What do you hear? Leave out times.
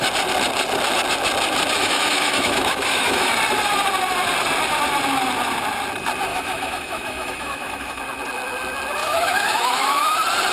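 Radio-controlled buggy's motor and drivetrain whining, heard from a camera mounted on the car.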